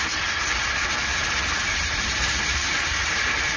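Oxygen-fuel hand torch flame hissing steadily as it heats a cast-aluminum part, bringing the metal up to the brazing rod's working temperature.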